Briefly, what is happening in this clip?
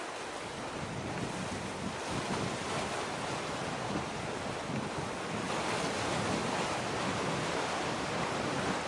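Waves washing ashore, with wind on the microphone.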